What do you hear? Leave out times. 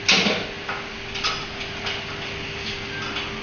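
Irregular metal clicks and knocks from the clamps of a hydraulic butt fusion machine as an HDPE pipe is seated and the clamps are tightened by hand.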